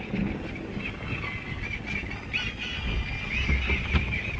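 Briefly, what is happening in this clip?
Snowshoe cat making a run of high-pitched squeaky, chirping calls, the voice likened to a baby alligator, as she demands attention.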